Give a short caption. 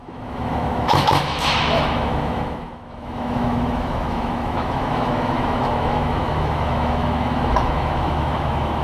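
Airsoft gun shots.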